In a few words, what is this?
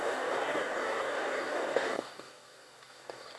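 hiss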